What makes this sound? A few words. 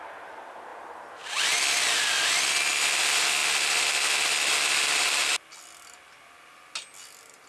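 power drill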